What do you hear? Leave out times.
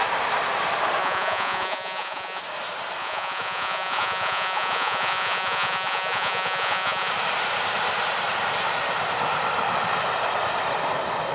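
A passenger train passing at speed.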